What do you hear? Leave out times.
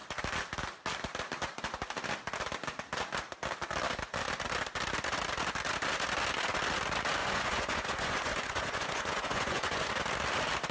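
Strings of firecrackers going off in a rapid, continuous crackle of bangs.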